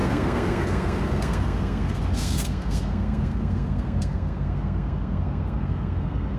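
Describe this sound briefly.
Caltrans bilevel passenger train pulling out, its last cars rolling past and away with a steady low diesel hum.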